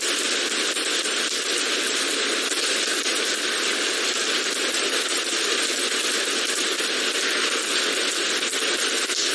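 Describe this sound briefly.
Recorded rain ambience: a steady, even patter of rain with nothing below a low cutoff, and a few faint ticks of single drops.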